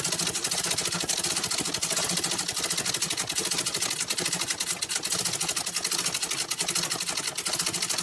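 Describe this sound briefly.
Antique treadle sewing machine running fast, a faint rapid even clatter of the needle stitching embroidery fill.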